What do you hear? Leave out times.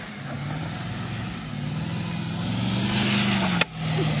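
Full-size van's engine revving up and down repeatedly as it is driven hard over a dirt field, heard from outside the van.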